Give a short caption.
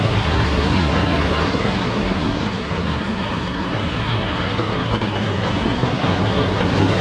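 Wooden roller coaster train running over its timber track with a loud, steady rumble and clatter of wheels, the cars going round without riders.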